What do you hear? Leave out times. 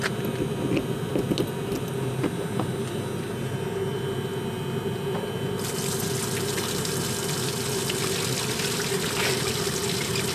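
Water running steadily through a hose at a motorhome service point, filling the motorhome's water tank, with a steady low hum underneath.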